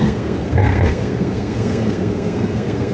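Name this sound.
yak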